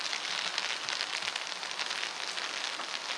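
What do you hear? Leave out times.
Steady rain pattering down outside an open doorway.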